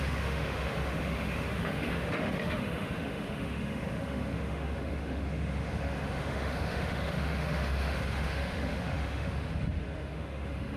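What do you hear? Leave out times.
Komatsu PC110 tracked excavator's diesel engine running steadily while the machine slews and works its boom and arm on the hydraulics.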